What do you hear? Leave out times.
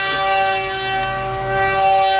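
Locomotive air horn held in one long, steady multi-note chord, blown for a road crossing.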